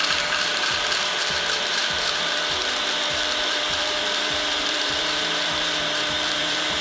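NutriBullet personal blender running steadily, grinding hard, dried orange peel pieces into a fine orange peel dust. The motor cuts off near the end, its pitch dropping as it winds down.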